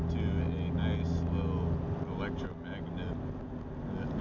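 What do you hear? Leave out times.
A 1998 Jeep Cherokee's engine and road noise heard inside the cabin while driving.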